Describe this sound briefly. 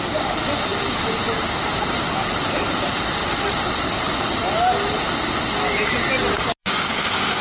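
Park fountain jets spraying and splashing into the basin: a steady rushing hiss of falling water.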